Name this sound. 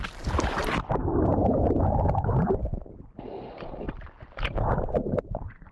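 underwater noise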